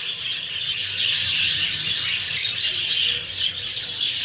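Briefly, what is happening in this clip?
A cage of small parrots (lovebirds, an Indian ringneck parakeet and a cockatiel) chirping and chattering without pause: a dense, high-pitched twittering that rises and falls constantly.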